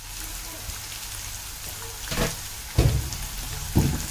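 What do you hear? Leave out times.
Sliced onions and garlic sizzling in oil in a pan, a steady fine crackle.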